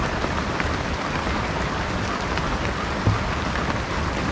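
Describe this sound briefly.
Steady rain falling on dense rainforest foliage, an even unbroken hiss.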